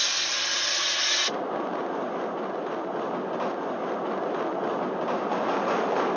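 Loud hiss of escaping steam from a C51-class steam locomotive, cut off abruptly about one and a half seconds in. It gives way to the steady rumble and clatter of a steam train running across a steel truss bridge.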